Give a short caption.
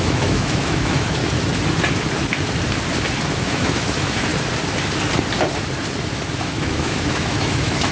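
Heavy hailstorm with rain: a dense, steady rush of rain, with scattered sharp ticks from hailstones striking the ground and nearby surfaces.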